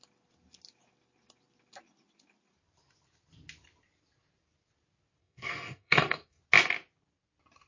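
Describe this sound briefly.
Small metal parts being handled: a threaded rod, nuts and washers clinking and rattling against the wooden arms and bench as they are fitted. Scattered single clicks.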